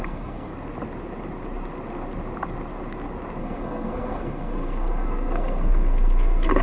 contact microphones placed on a wooden beam of abandoned warehouse